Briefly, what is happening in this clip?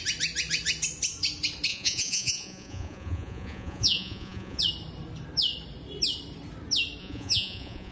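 Caged long-tailed shrike (cendet) singing. It gives two long runs of fast, high chattering trills.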